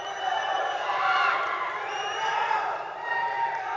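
A crowd cheering and shouting, a dense mix of many voices with no single speaker standing out.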